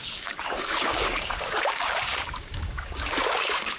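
Footsteps wading through a shallow, muddy stream, shoes splashing and sloshing through the water with each stride.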